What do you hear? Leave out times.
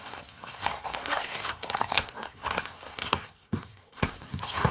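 Packaging around coins being handled and unwrapped by hand: irregular crinkling and rustling with short crackles throughout.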